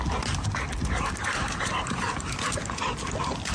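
American bully dogs trotting on leash along a concrete street, panting, with a steady patter of footsteps.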